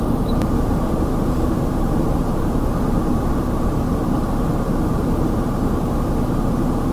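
Steady low hum and hiss of background noise, level and unchanging, with no distinct events.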